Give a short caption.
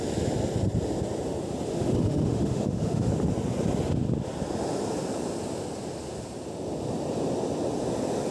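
Ocean surf breaking and washing up a sandy beach, swelling and easing in slow surges, with wind buffeting the microphone.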